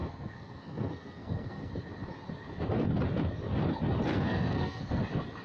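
Steel wheels of a moving Indian Railways passenger coach clattering along the track, heard from the coach's open doorway, with sharp clicks at the rail joints. About two and a half seconds in, the clatter turns denser and louder for a couple of seconds as the coach runs over a road level crossing.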